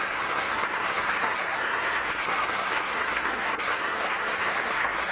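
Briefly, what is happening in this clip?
Audience applauding steadily, a dense, unbroken ovation.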